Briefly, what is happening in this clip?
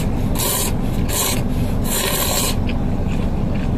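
A man slurping soba noodles, about five short noisy slurps in quick succession, the last one longest.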